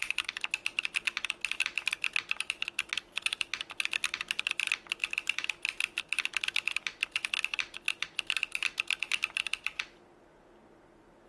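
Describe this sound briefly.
Continuous fast typing on a mechanical keyboard fitted with lubed Gazzew Boba U4T tactile switches on an aluminum plate, CRP keycaps, with no foam or dampening: a dense run of key clacks.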